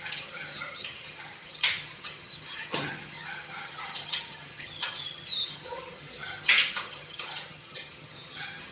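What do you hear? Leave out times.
Scattered taps, clicks and a few sharper knocks of a screwdriver and hands working on the hinge of a metal door.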